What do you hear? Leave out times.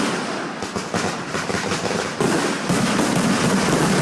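Aerial fireworks exploding in a rapid barrage.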